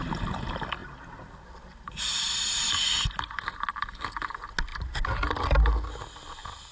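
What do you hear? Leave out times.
Scuba regulator breathing heard underwater.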